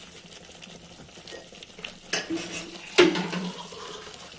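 Steel spoon stirring thick gravy in a metal kadhai, scraping the pan, with two sharp clinks of spoon on pan about a second apart in the second half; the second is the louder.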